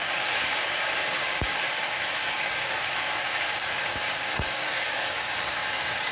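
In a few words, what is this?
welding arc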